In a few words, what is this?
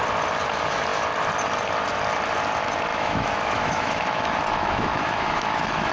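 RC car engine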